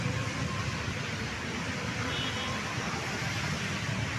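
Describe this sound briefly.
Steady roadside traffic of cars and motorcycles passing.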